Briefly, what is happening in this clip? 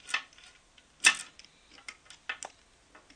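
Scattered light metallic clicks and clinks as a brake-pipe flaring tool and brake pipe are handled on a metal workbench.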